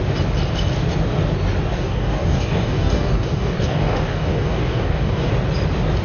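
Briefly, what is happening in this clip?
Freight cars rolling steadily across a steel girder railroad bridge: a continuous heavy rumble with wheels clicking over rail joints throughout.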